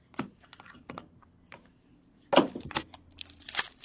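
Trading cards being handled with scattered light clicks and flicks, then a 2014-15 SP Authentic hockey card pack wrapper being torn open and crinkled from about two and a half seconds in.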